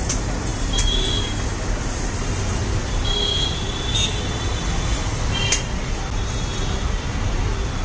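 Steady roadside traffic noise with a low rumble, broken by a few sharp clicks and brief high squeaks.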